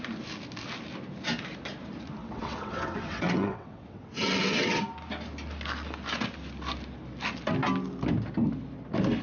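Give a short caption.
Scattered knocks, clanks and thuds of tools and metal parts being handled while a wheel is fitted to a car.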